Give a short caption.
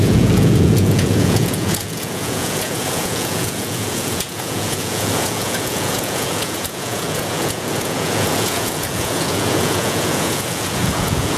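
Steady rain hissing down during a thunderstorm.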